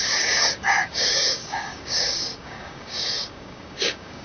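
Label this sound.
breathing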